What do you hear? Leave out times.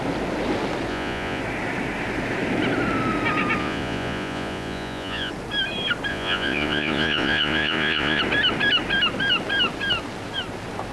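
Surf washing against a rocky shore, rising and falling.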